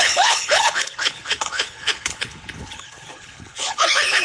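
Laughter in short, rapidly repeated bursts in the first second and again near the end, with a run of sharp clicks or knocks in between.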